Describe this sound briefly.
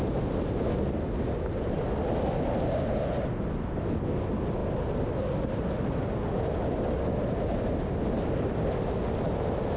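Car driving along a road: steady engine and road noise.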